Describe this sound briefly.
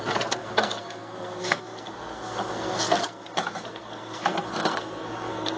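JCB 30PLUS mini excavator running steadily as its bucket digs through soil and broken rock around concrete piles.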